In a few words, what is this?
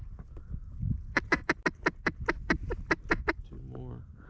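duck call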